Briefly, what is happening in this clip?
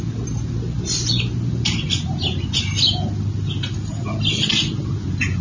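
Small birds chirping, many short separate calls scattered through, over a low steady background rumble.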